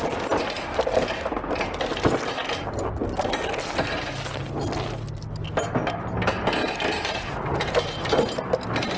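Steel tie-down chain clinking and rattling in irregular bursts as it is handled on a wooden trailer deck.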